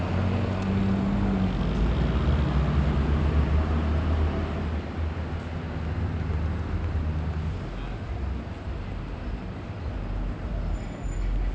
Soundscapes > Urban
Trafico en el parque San Salvador
Ambient sound. Traffic sound at a park in central San Salvador. We can hear voices on the background.
ambient, america, central, el, engines, field, park, recording, salvador, san, traffic